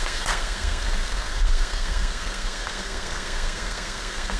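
Tomato sauce with sardines sizzling in a frying pan on the hot stove, a steady hiss, with one sharp click about half a second in.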